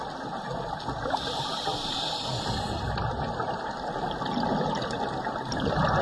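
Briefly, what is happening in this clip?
Scuba diver's regulator breathing recorded underwater: four hissing breaths at irregular intervals, with bubbling and a steady muffled rush of water between them.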